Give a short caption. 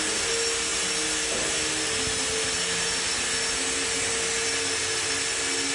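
Steady drone of running machinery with several held tones and a high whine.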